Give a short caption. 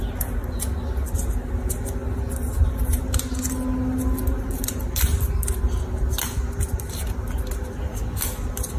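Small clicks and scrapes of a plastic drinking-straw petal being pressed and curled with a thin flat metal tool. A few louder knocks against the tabletop.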